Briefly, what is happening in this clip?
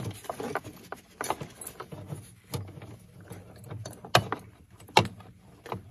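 Steel trap chain, wire and a metal stake clinking and jangling against a metal pickup tailgate as wire is twisted to fasten a body-grip trap to the stake. The clinks come in irregular clusters, with louder bursts of handling.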